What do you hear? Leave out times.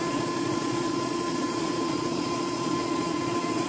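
Factory processing machinery running steadily, a dense whir with a constant hum from its electric motors.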